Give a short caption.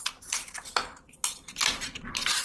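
Origami paper being folded and creased by hand: scattered bursts of crinkling and rustling, with crisp clicks as the creases are pressed.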